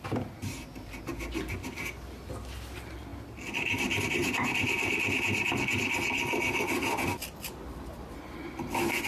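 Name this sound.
sandpaper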